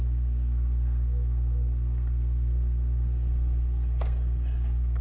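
Steady low hum, with two sharp tennis-ball strikes near the end: a serve hit about four seconds in and a second strike just over a second later.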